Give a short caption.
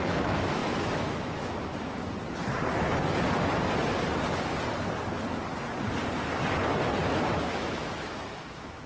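Sea waves breaking and washing in.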